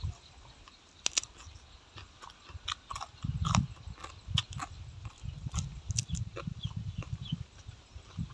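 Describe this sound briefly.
Close-up chewing and mouth sounds of a man eating seafood salad by hand: wet smacks and scattered short crunches and clicks.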